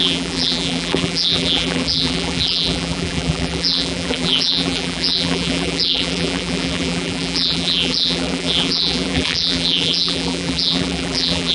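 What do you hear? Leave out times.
A small bird chirping repeatedly.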